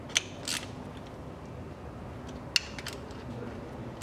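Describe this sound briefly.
Hand socket ratchet clicking in short runs with pauses between, as the bolts of a manual gearbox oil pan are tightened down over a new gasket.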